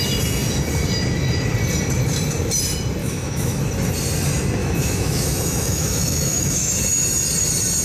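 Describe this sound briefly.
CSX mixed freight train's rail cars rolling past, their wheels squealing in several steady high tones over a continuous low rumble.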